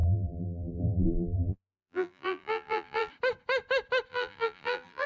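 A low, dull underwater rumble that cuts off abruptly about one and a half seconds in. After a brief silence comes a rapid run of chirping calls from a small monkey, about four a second, each rising and falling in pitch.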